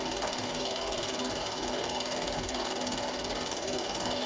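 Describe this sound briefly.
Cine film projector running: a steady mechanical whirr with a constant hum.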